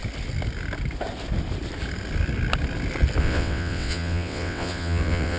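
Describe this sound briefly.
Mountain bike riding fast down a rough dirt singletrack: a constant rattle and clatter of the bike over rocks and roots.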